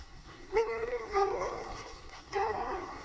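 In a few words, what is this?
dog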